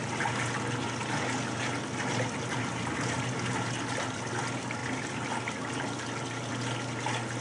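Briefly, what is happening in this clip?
Top-loading washing machine filling: a steady stream of water pouring and splashing into the tub from the fill inlet, with a low steady hum underneath.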